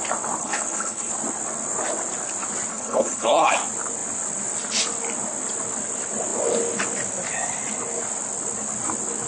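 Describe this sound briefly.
A steady, high-pitched chorus of insects such as crickets, droning without a break.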